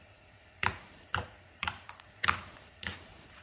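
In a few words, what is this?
slime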